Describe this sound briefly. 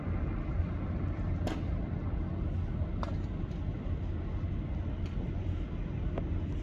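Heavy diesel machinery running steadily.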